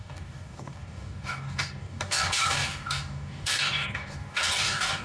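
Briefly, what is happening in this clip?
Silicone spatula scraping and swishing through whipped cream against the sides of a bowl while folding in avocado purée.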